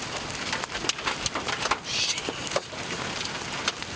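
Rain pattering on a vehicle: a steady rush of noise with a low rumble, broken by many small irregular ticks of drops.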